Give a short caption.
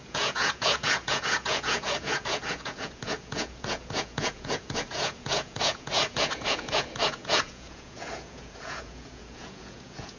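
Staedtler 0.3 mm pigment liner scratching across sketchbook paper. Light, scattered short strokes come first.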